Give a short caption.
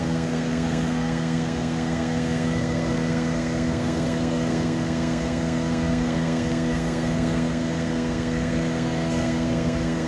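Steady roar of a glassblowing studio's gas furnaces and blowers, with a deep layered hum.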